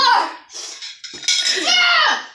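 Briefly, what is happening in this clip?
Children shouting and whooping in quick bursts.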